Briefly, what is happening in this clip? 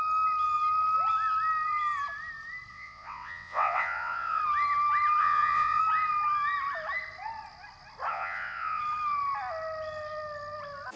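Coyote howling: three long, wavering howls one after another, with short rising yips over them, like a group howl.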